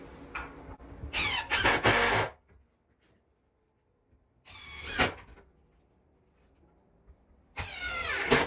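Power drill running in three short bursts, its motor whine rising in pitch as it spins up each time, driving screws into the 2x4 roost frame.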